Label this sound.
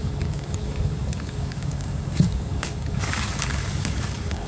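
water pouring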